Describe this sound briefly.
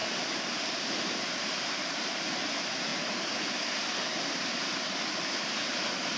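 Steady rushing of a tall mountain waterfall pouring down a rock face.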